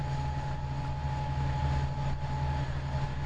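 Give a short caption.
Diesel locomotive running steadily under way, heard from the cab: a deep, even engine hum with rail noise, and a thin whine that rises slowly in pitch as the train gathers speed.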